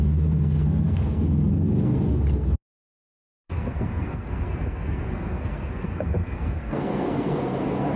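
A steady low hum, then about a second of dead silence. After that comes the rumble and rattle of a New York City subway car in motion, heard from inside the car, with a hiss that comes in for about a second and a half near the end.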